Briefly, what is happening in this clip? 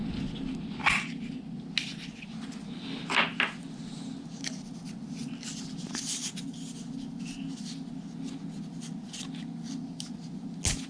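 Hand work on hydraulic hoses and fittings.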